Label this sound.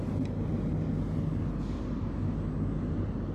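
subway train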